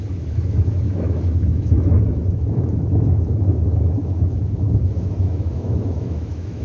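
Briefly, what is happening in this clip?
Thunder rumbling through steady rain.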